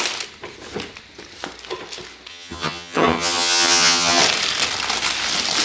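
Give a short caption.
Clear plastic shrink-wrap being torn open and pulled off a cardboard gift box, crinkling and crackling in irregular bursts.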